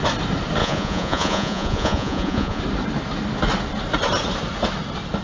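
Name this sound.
steam train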